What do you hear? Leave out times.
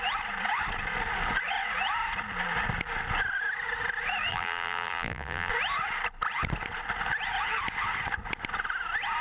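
Traxxas Slash 4x4 electric RC truck on a 2S LiPo, heard through its own onboard camera: the motor's whine rises and falls over and over with the throttle, over a steady noise of tyres on dirt. Sharp knocks come now and then from bumps and landings.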